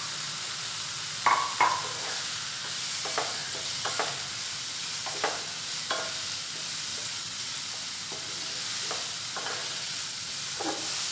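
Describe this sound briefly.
Chopped red onions sizzling in hot oil and chicken drippings in a non-stick frying pan.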